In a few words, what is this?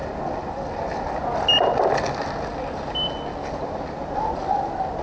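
bicycle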